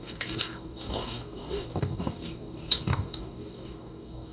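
Crunching and chewing of Flamin' Hot snack fries, a run of short crisp crunches over the first three and a half seconds or so.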